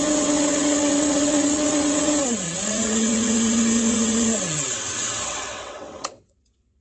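Vitamix blender running at high speed, blending a fruit smoothie. About two and a half seconds in, the motor's pitch drops as the speed dial is turned down. Then it is switched off and the motor winds down to a stop, ending with a click.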